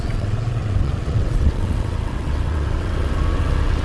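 Motor scooter being ridden along a road: a steady low rumble of engine and wind on the microphone, with no sudden events.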